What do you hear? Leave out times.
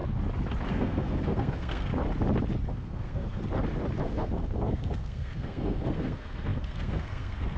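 Wind buffeting the microphone of a camera on a mountain bike riding down a dirt trail, a steady low rush mixed with the tyres rolling over the dirt and the bike clattering on bumps.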